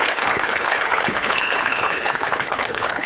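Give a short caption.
Audience applauding with dense clapping.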